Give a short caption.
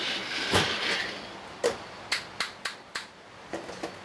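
A small countertop blender chopping a basil and herb sauce.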